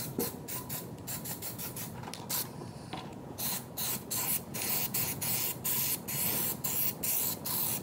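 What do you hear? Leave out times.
Aerosol spray can of black Plasti Dip rubber coating spraying in many short hissing bursts, one quick pass after another, as a light first coat goes onto a clear RC body shell.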